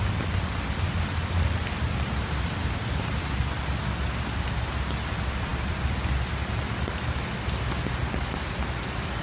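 Steady rain falling on a creek's surface and on an umbrella overhead, with a few sharper drop ticks near the end.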